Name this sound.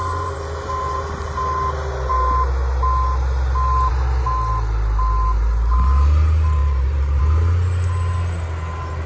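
backup alarm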